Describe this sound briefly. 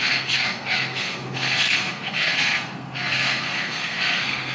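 Parrots squawking in rapid runs of harsh, screeching calls.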